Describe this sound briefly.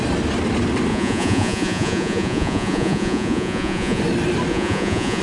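Double-stack intermodal freight cars of a Canadian National train rolling past close by: a steady, loud rumble of steel wheels on rail with clickety-clack over the rail joints and thin wheel squeals at times.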